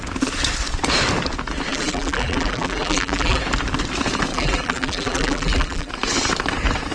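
Mountain bike tyres rolling fast over dry leaf-covered dirt singletrack, leaves crackling, with the bike rattling over bumps. Wind buffets the helmet microphone as a low rumble.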